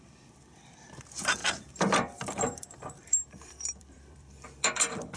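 Metal clinks and clanks of steel tow bar hardware, pins and clips being pushed through and fastened at the base plate brackets. It comes as a handful of separate knocks, the loudest about one and a half seconds in.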